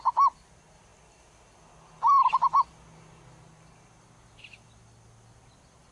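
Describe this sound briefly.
Zebra dove calling: bouts of rapid, stuttering cooing notes, each bout made of about four short phrases, the first the longest.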